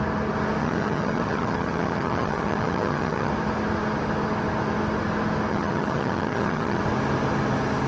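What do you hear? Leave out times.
Lane No. 1 sawmill running steadily with its saw cutting a large pine log, a constant hum under broad sawing noise.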